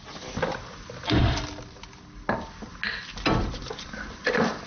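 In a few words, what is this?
hammer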